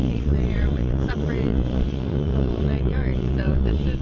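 Strong wind gusting across the camera microphone: a loud, continuous low rumble, with voices partly heard over it.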